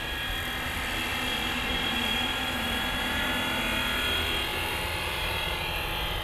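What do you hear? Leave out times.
Fly Wing Bell 206 V3 RC helicopter in flight, its brushless electric motor and rotor making a steady high whine with several tones that slide slowly up and down in pitch.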